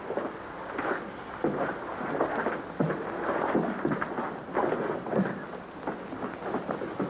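A scuffle on a bed: irregular thumps and rustling of bodies and bedclothes, with short grunts, over the hiss of an old film soundtrack.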